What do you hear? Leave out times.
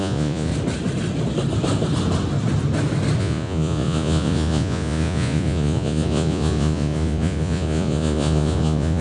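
Double-stack intermodal container train's cars rolling past at close range: a loud, steady rumble of steel wheels on the rails, with repeated clicks.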